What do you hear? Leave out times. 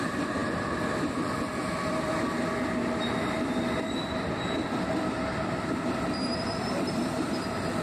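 BHEL-built EMU suburban train approaching, its GTO-inverter traction motors giving a whine of several steady pitches over the rumble of wheels on rail. The lowest pitch creeps slightly upward, with a faint high squeal at times.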